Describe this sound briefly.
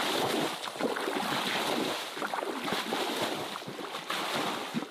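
Stream water being splashed and sloshed over and over, a long irregular run of splashes.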